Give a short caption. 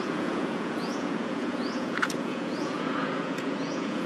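Road traffic going by.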